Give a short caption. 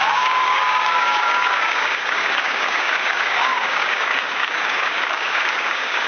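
Crowd applauding.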